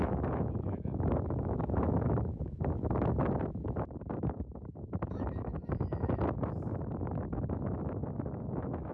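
Wind buffeting the microphone: a loud, gusting rumble that rises and falls, with a few faint high-pitched sounds about five to six seconds in.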